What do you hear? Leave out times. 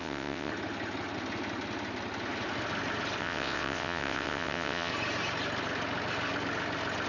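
Massey Ferguson 35 tractor being started.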